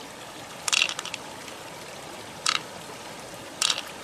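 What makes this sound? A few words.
hand handling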